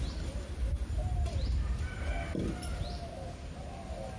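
Domestic chickens clucking, a run of short repeated calls, with a few faint high bird chirps. One sharp knock sounds about halfway through.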